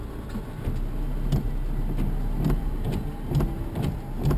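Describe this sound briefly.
Toyota Hilux pickup's engine running at low speed in four-wheel low, heard from inside the cab.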